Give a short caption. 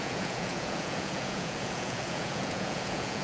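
Steady rush of river water.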